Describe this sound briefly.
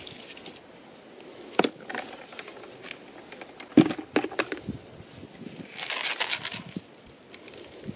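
Plastic scoop digging wet, reconstituted water-retaining gel granules out of a plastic bucket and tipping them onto compost in other plastic buckets, with scraping and sharp knocks of the scoop against the bucket rims.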